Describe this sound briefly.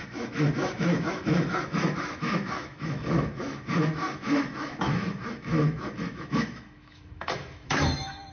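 Japanese crosscut pull saw cutting a tenon shoulder across the grain, in quick repeated strokes.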